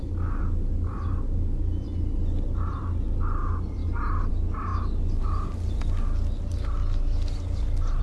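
A bird calling a run of about ten short, evenly spaced calls, roughly one every half second, over a steady low rumble.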